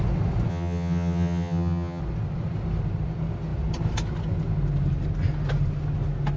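Isuzu NPS 75-155 4x4 truck's turbo-diesel engine running steadily while driving, with tyre and road noise and a few sharp knocks or rattles about halfway through.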